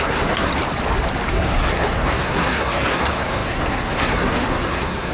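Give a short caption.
Lake water lapping: a steady wash with many small irregular splashes and ticks.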